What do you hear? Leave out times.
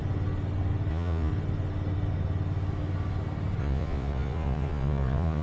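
A 1976 Ford F-150's swapped-in Coyote 5.0 V8, heard from inside the cab.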